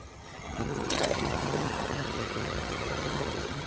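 Wind buffeting the microphone over surf noise on the beach, with one sharp click about a second in.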